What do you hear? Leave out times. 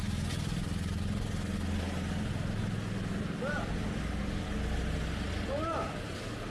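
Street traffic of cars and motorbikes passing, with low engine rumble.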